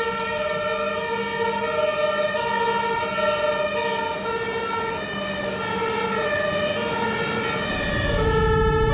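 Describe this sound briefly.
Several German two-tone emergency-vehicle sirens (Martinshorn) sound at once, each stepping back and forth between a high and a low note.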